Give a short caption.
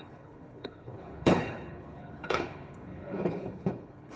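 Hammer striking a chisel set in the seam between two sections of an OSNA centrifugal pump's metal casing, driving the halves apart. About a dozen irregular metal-on-metal blows, each ringing briefly.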